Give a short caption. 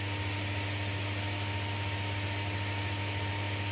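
Steady electrical hum with an even fan-like hiss inside an enclosed Ferris wheel cabin, from the cabin's heating and air-conditioning unit. It holds unchanged throughout.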